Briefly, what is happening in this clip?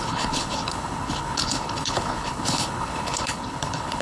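Origami paper being folded and creased by hand: irregular scratchy rustles, soft crinkles and small sharp taps as the fingers press the folds flat. A faint steady tone sits underneath.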